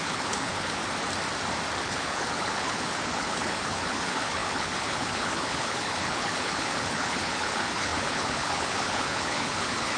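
Heavy rain pouring onto a wet road and pavement: a steady hiss with scattered sharp drop ticks.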